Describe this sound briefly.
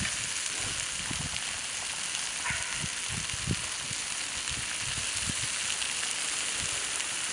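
Whole mackerel and peppers sizzling steadily on a round griddle over a wood fire, with a few short low thumps scattered through.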